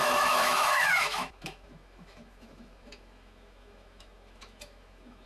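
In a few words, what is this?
cordless screwdriver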